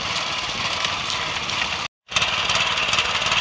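Small engine of a walk-behind rice transplanter running steadily. It breaks off for a moment about halfway through, then carries on.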